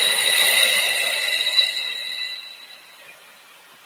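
A woman's slow breath out through the mouth, fading away after about two and a half seconds.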